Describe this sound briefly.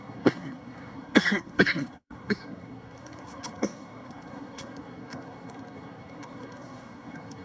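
Steady outdoor background noise, an even hiss with no distinct source.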